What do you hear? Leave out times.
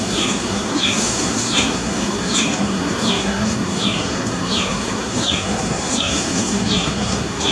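A bird calling steadily.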